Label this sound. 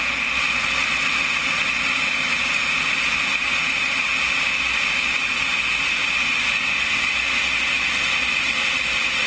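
RC jet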